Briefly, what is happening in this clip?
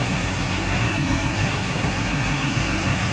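Steady low machine hum with a constant drone and no change in level.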